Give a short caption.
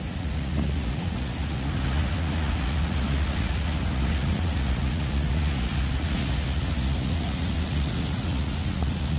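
Rough North Atlantic surf breaking and churning over shoreline rocks, a continuous rush of whitewater, with wind buffeting the microphone.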